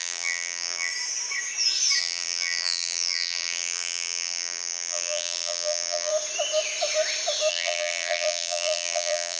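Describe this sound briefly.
Natural ambience of insects and birds: a steady high insect drone, with rows of short repeated chirps and falling whistled bird calls.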